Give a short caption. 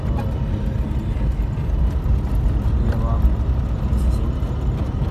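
Car cabin noise while driving: a steady low rumble of engine and tyres on the road.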